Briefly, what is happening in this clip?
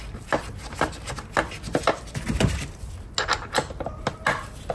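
A ratchet wrench clicking in short runs and hand tools knocking against metal as the intake manifold bolts are undone. The clicks come irregularly, in quick clusters.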